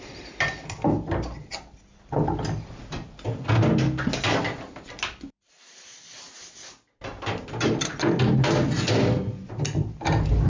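Steel bench vise being worked and sheet metal handled and clamped between its jaws: a run of irregular metal knocks, clicks and scrapes. The sound cuts out to dead silence for about a second and a half near the middle.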